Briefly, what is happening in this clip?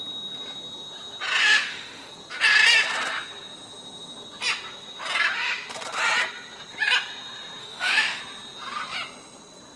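A flock of red-and-green and blue-and-yellow macaws giving harsh squawks.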